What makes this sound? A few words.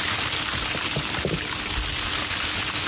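wind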